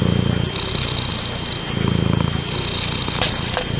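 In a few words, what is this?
cat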